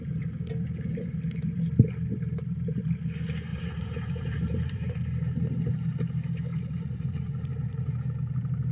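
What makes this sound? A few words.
boat engine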